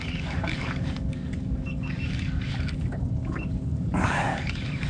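Water sloshing and lapping against a boat's hull over a faint steady low hum, with small ticks, and one brief louder splash-like rush a little under four and a half seconds in.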